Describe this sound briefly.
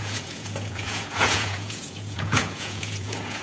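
Hands kneading a wet ground-meat köfte mixture in a plastic bowl: irregular soft squishes and pats, with a faint steady low hum underneath.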